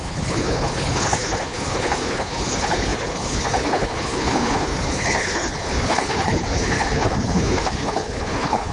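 A pair of LNER Class 801 Azuma electric multiple units running through the station at speed. The wheels rumble on the rails under a loud rush of air, with a repeating clickety-clack as the wheelsets pass. It swells about half a second in and eases near the end as the train draws away.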